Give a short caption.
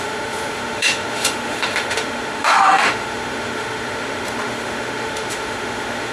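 A metal spoon and a wire whisk clink and scrape against stainless steel pans as roux is scraped out of a small pan and whisked into a saucepan of chowder. Four louder clatters are spread through, with lighter clinks between, over a steady faint hum.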